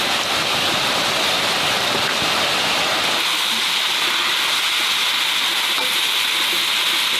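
Meat sizzling as it is stir-fried in a hot metal wok, a steady loud hiss. The deeper part of the sound drops away about three seconds in.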